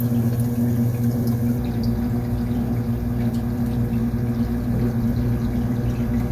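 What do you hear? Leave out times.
Aquarium running: a steady low electric hum with water bubbling and trickling, and scattered faint ticks.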